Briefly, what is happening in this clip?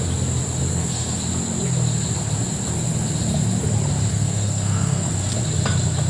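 A steady, high-pitched chorus of insects, with a low rumble underneath.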